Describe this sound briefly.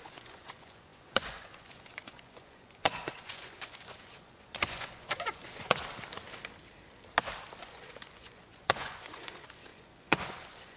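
A Cold Steel Trail Boss axe chopping into a large fallen softwood evergreen log.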